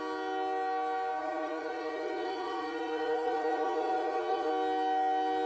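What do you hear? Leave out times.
The Montreal Canadiens' goal horn sounds one long, unbroken blast, a chord of several steady tones that starts abruptly. It is the arena's signal that the Canadiens have scored.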